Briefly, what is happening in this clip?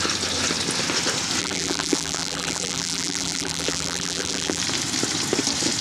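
Thick ribeye steak and onions sizzling steadily in a frying pan, with small pops and light clicks scattered throughout.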